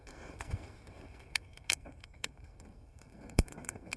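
A few sharp, scattered clicks and crackles as dry straw and kindling are lit with a hand lighter, with one louder snap near the end.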